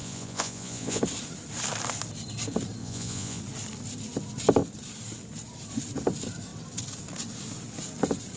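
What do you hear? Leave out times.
Dry sand-cement mix squeezed and crumbled by hand: irregular crisp crunches and crackles as the compacted lumps break, over a steady gritty hiss of loose sand running through the fingers.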